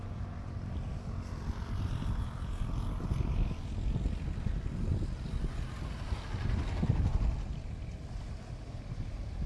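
A motorcycle riding through shallow floodwater over a road, its engine running and its tyres splashing, growing loudest near the end as it draws close. Wind buffets the microphone throughout.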